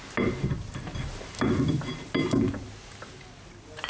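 Metal brake caliper being fitted over a rear brake disc: several sharp metallic clinks and knocks with a brief ringing after each, the loudest about half a second, a second and a half, and two and a half seconds in.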